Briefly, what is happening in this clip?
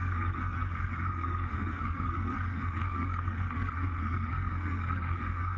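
Yamaha R6 inline-four engine idling steadily, picked up by a camera mounted on the bike's top yoke.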